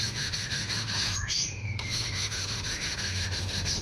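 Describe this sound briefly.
A whetstone scraping back and forth along the steel blade of an egrek, a curved oil-palm harvesting sickle, in steady strokes.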